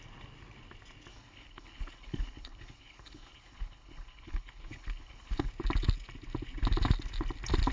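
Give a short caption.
Mountain bike rattling and knocking over a rough dirt trail at speed, with wind rumbling on the microphone.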